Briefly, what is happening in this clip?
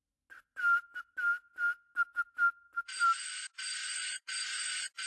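Someone whistles a quick run of short notes.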